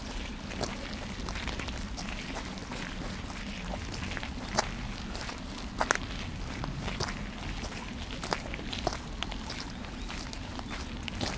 near water canal
rhythm of steps
Kyōto-shi, Kyōto-fu, Japan